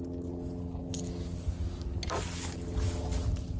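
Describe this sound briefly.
Handling noises: scattered clicks and knocks as a Swiss Army knife's saw blade is opened and a small metal mesh stove is moved.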